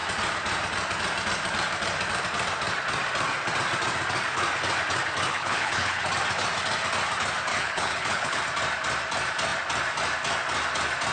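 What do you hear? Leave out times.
A few light clicks.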